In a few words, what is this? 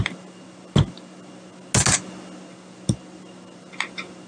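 computer keyboard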